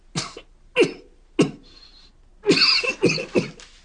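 A man coughing in a fit: three single coughs about half a second apart, then a quicker run of coughs near the end. The cough is from a cold.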